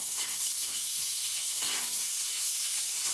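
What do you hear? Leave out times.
Chopped celery sliding off a wooden cutting board into a frying pan of hot pork fat and sizzling steadily, with a few soft knocks as pieces drop in and the board touches the pan.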